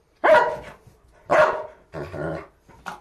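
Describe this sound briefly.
Black schnauzer barking and growl-barking in play.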